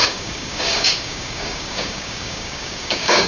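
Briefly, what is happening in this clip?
Linear shaft rail being worked into an aluminium extrusion, metal on metal.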